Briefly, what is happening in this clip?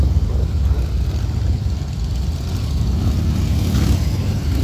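A procession of Harley-Davidson motorcycles riding slowly past, their V-twin engines making a dense, steady low rumble, with a couple of louder throttle blips from passing bikes.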